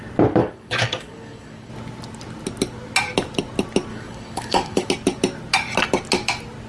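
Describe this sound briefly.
A metal fork clinking and tapping against a ceramic slow-cooker crock while a cornstarch slurry is poured in and stirred into the simmering liquid.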